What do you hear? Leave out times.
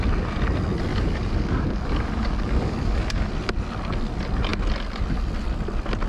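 Wind buffeting the camera microphone while a mountain bike rolls along the trail, with tyre noise and scattered sharp clicks and rattles from the bike.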